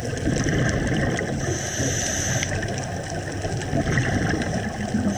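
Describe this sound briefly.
Scuba diver breathing through a regulator underwater.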